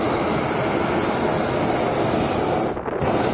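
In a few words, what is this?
balloon burner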